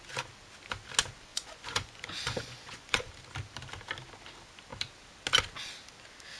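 Light, irregular clicking and clattering of screwdriver bits being handled and pulled out of a plastic bit case, with a sharper click about five seconds in.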